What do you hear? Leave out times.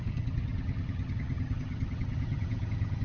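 Triumph Thruxton's 865 cc air-cooled parallel-twin idling steadily through aftermarket TOR slip-on silencers.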